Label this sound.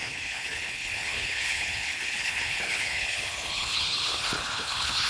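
smoke bomb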